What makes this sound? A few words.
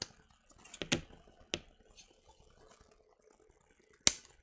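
plastic parts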